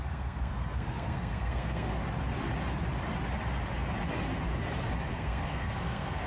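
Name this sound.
background noise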